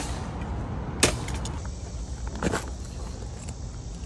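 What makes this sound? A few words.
knocks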